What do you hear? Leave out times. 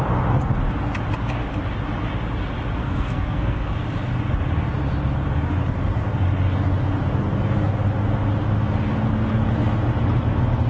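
Steady engine and tyre noise inside a moving car driving through a road tunnel.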